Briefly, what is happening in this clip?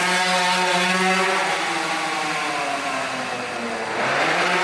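Pit bike's small single-cylinder engine revving hard on a lap, its pitch climbing and falling as it accelerates and backs off for corners.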